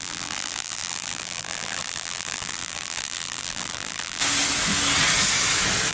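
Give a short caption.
0-4-0 saddle tank steam locomotive hissing loudly and steadily from its open cylinder drain cocks as it moves slowly, clearing condensed water from the cylinders.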